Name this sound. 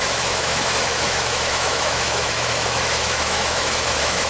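stream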